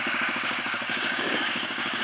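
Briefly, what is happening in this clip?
Yamaha Raptor 700R ATV's single-cylinder four-stroke engine running steadily while the quad is stuck in mud and water.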